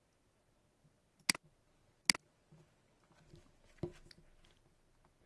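Two sharp computer mouse clicks about a second apart, then a softer knock about four seconds in.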